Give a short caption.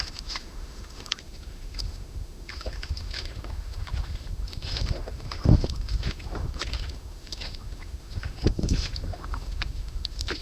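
Sea kayak being paddled: water splashing and dripping off the paddle blades in an irregular patter, over a low rumble of wind on the microphone.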